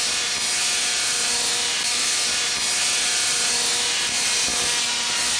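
Homemade Tesla coil firing, its sparks arcing to a metal rod held in the discharge: a harsh, hissing buzz over a steady hum. It starts abruptly and cuts off suddenly near the end.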